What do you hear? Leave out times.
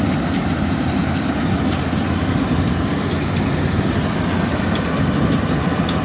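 Yanmar YH850 rice combine harvester's diesel engine running steadily while it harvests.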